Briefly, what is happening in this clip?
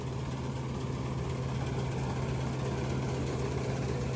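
Swaraj 855 tractor's diesel engine running steadily under load as it drives a straw reaper, the reaper running with it in one continuous drone.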